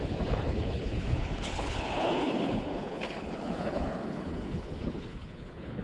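Waves breaking on a shingle beach, with wind buffeting the microphone in a low rumble.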